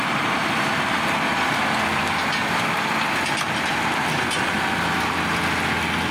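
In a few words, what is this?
tractor engine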